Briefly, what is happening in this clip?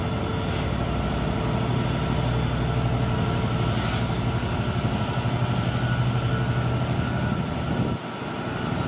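EMD GP60 diesel-electric locomotive's turbocharged V16 two-stroke engine running as the locomotive moves along the track: a steady low drone with a steady whine over it. A few sharp clicks cut through.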